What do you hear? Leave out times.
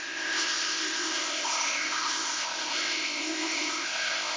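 Dremel rotary tool on a Sumpod CNC router running with a steady high whine while milling a part out of a sheet, its pitch shifting slightly a few times as the cutter's load changes. A steady rushing hiss from the cutting and a vacuum hose drawing off the chips runs beneath it.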